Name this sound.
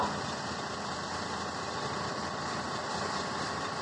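excavator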